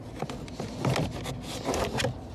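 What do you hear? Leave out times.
Plastic under-dash trim panel of a Mercedes W163 being unscrewed and pulled free by hand: scattered clicks, knocks and rattles of plastic and a screwdriver.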